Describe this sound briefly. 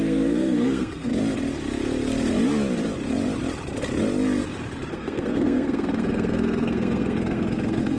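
KTM dirt bike engine working hard up a steep rocky climb, its revs rising and falling over and over as the throttle is opened and closed.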